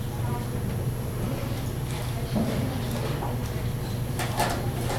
Muhlenberg College Hillel, West Chew Street, Allentown, PA, USA - A Level of Trexler Library
This recording was taken in the A Level of Muhlenberg College's Trexler Library.